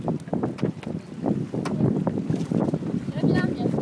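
People talking indistinctly over wind buffeting the microphone aboard a moving boat on open water.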